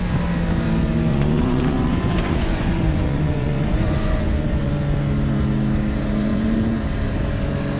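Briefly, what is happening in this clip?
Onboard sound of a Triumph Street Triple 765 RS's inline-three engine on a stock exhaust, ridden hard through bends. The engine pitch climbs and falls again and again as the throttle opens and rolls off, over steady wind rush.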